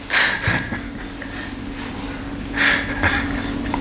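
A man's quiet, breathy laughter: two sharp puffs of breath through the nose, one near the start and one about three seconds in. A steady low hum runs underneath from about a second in.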